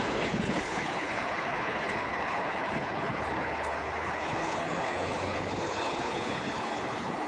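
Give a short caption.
Electric passenger train passing close by at speed.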